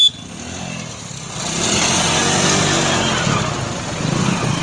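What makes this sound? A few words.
motorcycle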